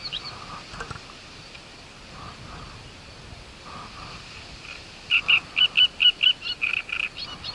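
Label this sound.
frog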